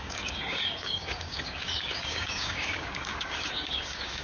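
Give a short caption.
Birds chirping repeatedly in the background, over short clicks and smacks of eating by hand: fingers mixing rice on plates and chewing.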